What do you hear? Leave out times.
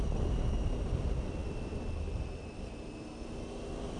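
Triumph Tiger 800 three-cylinder motorcycle engine running under way, with heavy wind rush on the microphone.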